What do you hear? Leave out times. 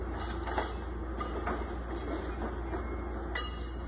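Steady hum of factory machinery, with a few sharp clattering knocks of items and plastic crates being handled at a workbench.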